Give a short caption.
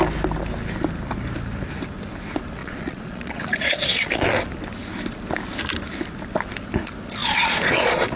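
Close-miked bites into juicy, chilled watermelon slices: crisp, wet crunches of the red flesh and rind edge.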